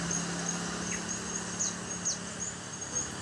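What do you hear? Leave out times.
Orange-headed thrush (anis merah) singing high chirping phrases and a long run of quick repeated notes.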